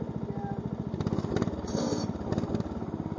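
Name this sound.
riding mower engine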